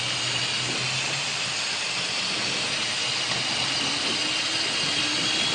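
Cessna Citation XLS's twin turbofan engines heard from the cockpit as thrust comes up for the takeoff roll: a steady whine over a rush of noise, with a faint tone rising in pitch over the second half as the engines spool up.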